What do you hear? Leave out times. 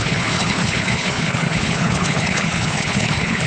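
Predator 212 Ghost single-cylinder four-stroke kart engine idling steadily, a fast even pulsing with no change in speed.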